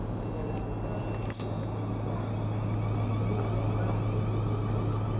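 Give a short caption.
South Western Railway Class 450 electric multiple unit moving slowly out of the station: a steady low hum under a continuous rumble.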